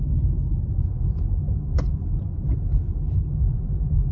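Steady low rumble of a car driving, heard from inside the cabin: tyres on the road and the engine. A single sharp click about two seconds in, with a few fainter ticks around it.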